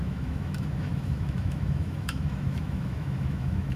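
A few light clicks from handling the heart rate monitor board, the sharpest about two seconds in as its power is switched on, over a steady low rumble of room noise.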